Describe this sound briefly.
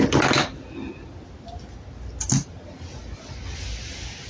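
Off-camera handling of makeup products: two stretches of rustling and scraping.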